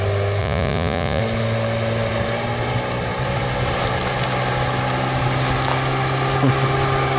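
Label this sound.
outboard motor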